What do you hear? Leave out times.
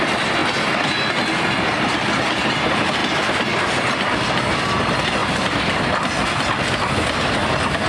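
A steam excursion train passing close: the cars' wheels clatter over the rail joints.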